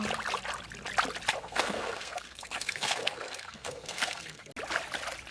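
Water splashing and sloshing in irregular bursts as a large fish is rubbed and rinsed by hand in a shallow stream.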